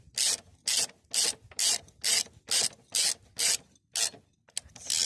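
Socket ratchet wrench tightening a nut on a moped's wheel hub: about ten quick clicking strokes at a little over two a second, a brief pause, then one longer stroke near the end.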